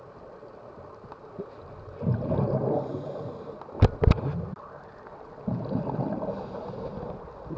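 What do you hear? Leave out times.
Scuba diver breathing through a regulator underwater.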